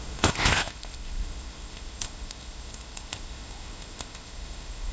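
Close-up handling of a paper instruction leaflet and small plastic toy pieces: a short burst of paper crinkling about half a second in, then several single sharp clicks of the plastic parts.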